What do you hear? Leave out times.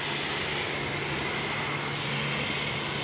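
Pressure washer jetting water onto a car's side window and door: a steady hiss of spray over a steady low hum.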